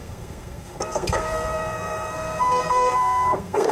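Label printer feeding out a printed label: a steady motor whine starts about a second in, shifts pitch partway through and stops. A short, loud clack near the end is the label being cut.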